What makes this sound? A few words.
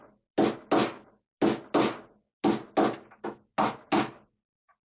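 hammer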